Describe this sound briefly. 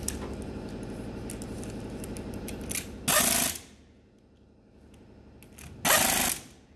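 Pneumatic ratchet on a long extension running bolts into a gear pump's relief valve cover.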